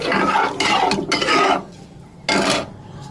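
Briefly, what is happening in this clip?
Metal spatula stirring liquid dal in a pressure cooker pot, scraping against the pot's sides and bottom in a quick run of strokes.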